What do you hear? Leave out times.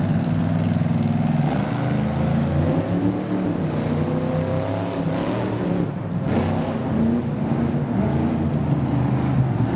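Monster truck engine revving hard, its pitch rising and falling again and again.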